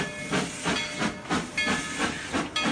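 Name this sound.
steam locomotive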